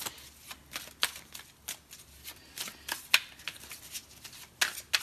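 A deck of tarot cards being shuffled by hand: a run of uneven, sharp card snaps, a few each second, the loudest a little past the middle.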